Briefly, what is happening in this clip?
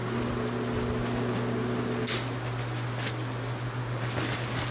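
A feathered ring cat toy rattling as a kitten pounces on it and bats it around on a bed.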